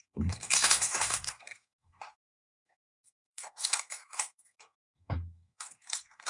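Crinkling and tearing of a foil trading-card booster pack being opened by hand, with soft knocks from handling. It comes in three bursts: loudest about half a second in, again around the middle, and again near the end.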